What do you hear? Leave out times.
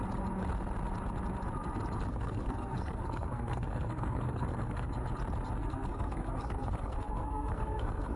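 Loud racing kart engine running continuously at high revs, its pitch climbing slowly several times as it accelerates.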